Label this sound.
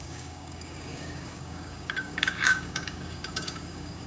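torque wrench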